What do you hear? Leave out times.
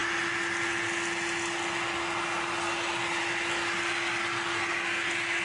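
Vacuum cleaner running steadily with a constant hum, sucking up sawdust from a freshly drilled hole in a wooden desktop, with a couple of small clicks along the way.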